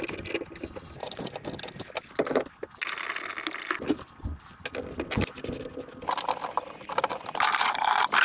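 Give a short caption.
Plastic drain pipe parts being handled and fitted by gloved hands: irregular clicks, knocks and scraping of plastic pieces and slip nuts pushed together and turned, with a couple of longer rubbing stretches.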